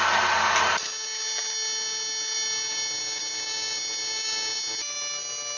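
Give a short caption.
AC TIG arc on 1/4-inch aluminum from a PrimeWeld TIG225x, buzzing steadily as filler rod is fed into the puddle. The buzz's tone changes abruptly several times.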